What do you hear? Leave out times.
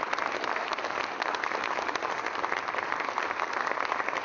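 Audience applauding.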